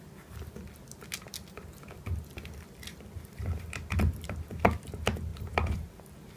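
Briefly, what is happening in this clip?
Smooth miniature dachshund gnawing on a dental bone chew toy.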